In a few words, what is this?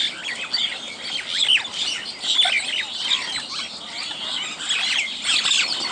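bird flock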